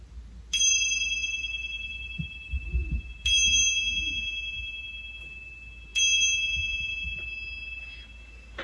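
A small high-pitched chime struck three times, about two and a half seconds apart. Each strike rings clear and fades slowly, signalling the end of the final resting pose.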